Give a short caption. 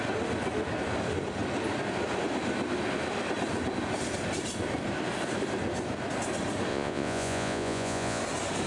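BNSF coal train's hopper cars rolling past at speed: a steady rumble and rattle of steel wheels on rail with clickety-clack over the joints.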